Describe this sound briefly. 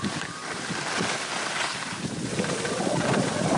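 Wind buffeting the microphone of a moving handheld camera, with skis hissing and scraping over packed snow.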